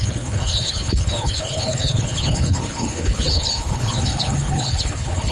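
Birds chirping and a steady high insect trill over a low outdoor rumble. There is a faint knock about half a second in, and another near the middle.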